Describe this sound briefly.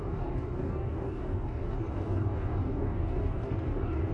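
Tyre and road noise inside a Tesla's cabin while cruising, a steady low rumble with no engine sound.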